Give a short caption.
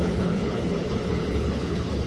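Kawasaki subway car's Alstom OptONIX IGBT-VVVF traction inverter whining in several tones that fall slowly in pitch as the train slows, over a steady rumble of wheels on rail.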